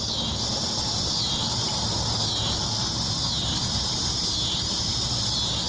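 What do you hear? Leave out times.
Insects chirping in a steady high trill.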